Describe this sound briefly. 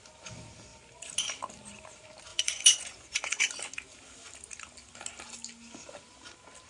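Eating sounds: a metal spoon clinking against a glass bowl and dishes.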